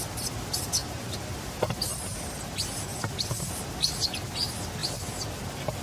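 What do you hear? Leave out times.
Baby macaque giving many short, high-pitched squeaks, scattered irregularly and a few coming in quick runs.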